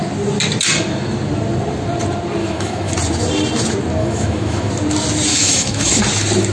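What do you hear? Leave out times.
Packing tape, plastic film and cardboard on a taped box being cut open and handled: scattered sharp clicks, crackles and scrapes.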